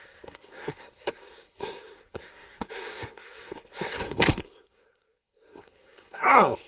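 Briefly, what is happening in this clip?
A person breathing heavily while hiking uphill.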